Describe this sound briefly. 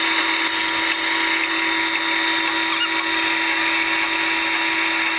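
Carolina HV20 horizontal metal-cutting bandsaw running with its blade slowly sawing through square metal tubing. It is a steady hum with several constant higher whining tones.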